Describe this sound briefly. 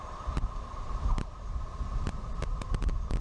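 A yellow on-track track-maintenance machine runs past on its diesel engine, with a steady drone, wheel clicks and a deep rumble that peaks as it passes.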